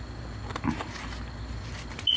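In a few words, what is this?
tape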